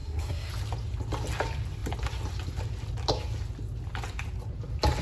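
Cut vegetables being tossed by hand with seasoning in a stainless steel mixing bowl: soft rustling with scattered light clicks of pieces knocking against the metal, over a steady low hum.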